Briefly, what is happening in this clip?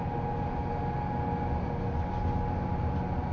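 A 2004 Solaris Urbino II 18 articulated bus standing with its engine running, heard from inside.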